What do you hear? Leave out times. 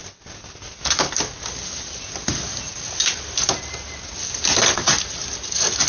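Cat pawing and shifting about inside a cardboard box: faint, irregular light taps and scratches on the cardboard, in scattered clusters.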